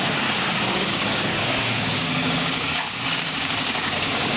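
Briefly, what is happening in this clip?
Several V8 demolition derby cars running and revving at once, their engine pitch rising and falling over and over under a dense wash of engine and exhaust noise.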